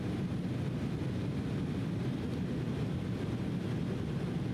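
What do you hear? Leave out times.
Steady cabin noise of an Embraer 170 airliner on its descent, heard from a window seat beside its wing-mounted GE CF34 turbofan engine: an even rumble of engine and airflow, heaviest in the low range.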